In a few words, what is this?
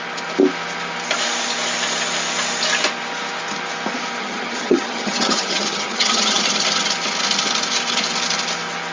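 sponge scrubbing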